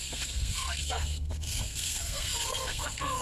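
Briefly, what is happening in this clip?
A flock of chickens clucking in short, scattered calls as they peck at a heap of freshly pulled grass.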